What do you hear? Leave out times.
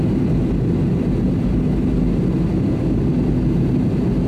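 Airbus A320neo's jet engines running steadily: an even low rumble with a faint steady hum, unchanging throughout.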